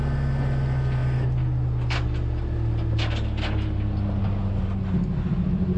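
Heavy tow truck's diesel engine running steadily, its pitch rising somewhat about four seconds in as it speeds up. Several short sharp knocks sound over it.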